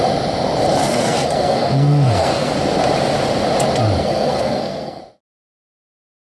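Steady rushing noise of a fan heater running inside a tent, with two short low grunts from a man about one and a half and three and a half seconds in; the sound cuts off suddenly a little past four and a half seconds in.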